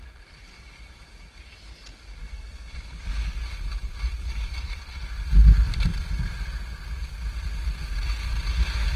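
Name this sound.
skiing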